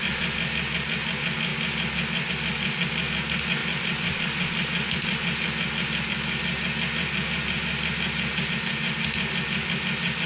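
Steady low electrical hum with faint hiss, broken by four short computer-mouse clicks about 3, 5, 9 and 10 seconds in.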